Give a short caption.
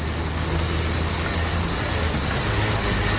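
Steady low engine hum under a hiss.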